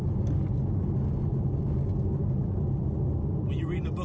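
Steady low road rumble inside a car cruising at highway speed, tyre and engine noise at an even level.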